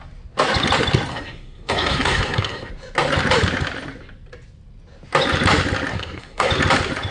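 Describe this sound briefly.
Tecumseh HS50 five-horsepower flathead engine on a 1972 Sears Roper mini bike being pull-started by its recoil cord.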